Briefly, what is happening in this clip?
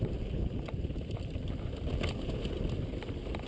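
Wind buffeting a helmet-mounted camera's microphone over the rumble and rattle of a mountain bike running fast down a dirt trail, with a few sharp knocks along the way.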